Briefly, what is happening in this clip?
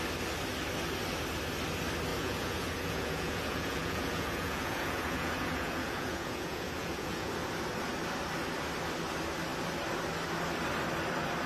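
Granite block-cutting machine's large water-cooled circular saw blade running through a granite block: a steady, loud hiss over a low motor hum.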